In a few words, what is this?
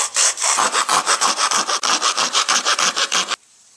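hacksaw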